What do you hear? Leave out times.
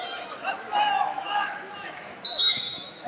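Wrestling shoes giving short, high squeaks on a wrestling mat, with dull thuds of bodies and feet hitting the mat as two wrestlers scramble.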